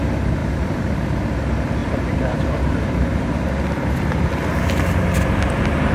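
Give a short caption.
Runabout speedboat's engine idling steadily with a low rumble.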